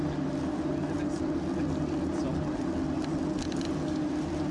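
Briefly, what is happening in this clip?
Steady low rumble of a bicycle riding along a paved path, picked up by an action camera mounted on the bike.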